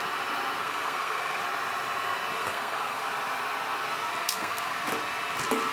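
Steady, even background hiss, with a few light taps and rustles near the end as cotton fabric is handled and smoothed by hand on a wooden table.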